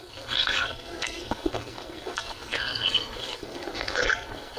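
Close-miked chewing and wet mouth noises as a man eats a handful of rice and pork, with scattered smacks and a sharper, louder click about four seconds in.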